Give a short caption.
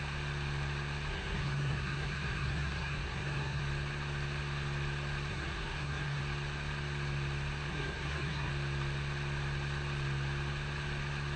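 A small boat's motor running at a constant speed: a steady drone that holds one pitch throughout.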